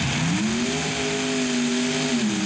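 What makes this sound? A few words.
pulling tractor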